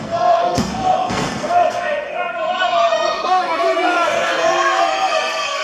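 Wrestling ring canvas slapped by the referee's hand for a pinfall count, three sharp slaps about a second apart, then many spectators' voices shouting together.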